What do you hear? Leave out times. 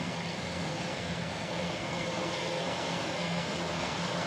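Airbus A400M's four TP400-D6 turboprop engines running at low power as it taxis off the runway after landing: a steady drone with a constant low propeller hum.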